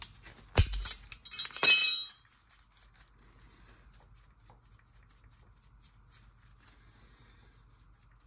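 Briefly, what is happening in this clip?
Metal tools and oil-burner parts clinking and scraping as the burner is taken apart and cleaned by hand.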